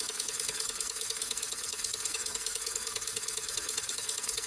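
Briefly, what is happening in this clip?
Miniature horizontal single-cylinder live steam engine (Microcosm Q4) running slowly on low-pressure compressed air, just under 3 psi. It makes a light, fast, even clicking and clattering as it turns over.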